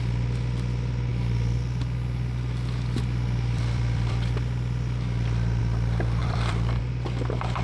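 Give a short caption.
Tractor engine running steadily, with scattered knocks and scrapes from the work.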